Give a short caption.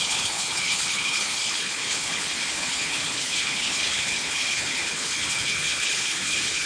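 N-gauge model trains running on the layout: a steady hissing whir of wheels on track with a faint motor whine.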